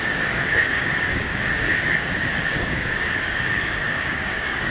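Typhoon-force wind and driving rain, a loud steady rush of noise with a constant high whistle running through it.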